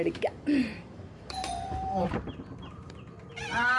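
A doorbell rings once, about one and a half seconds in: a short struck onset and a steady ringing tone that stops after under a second.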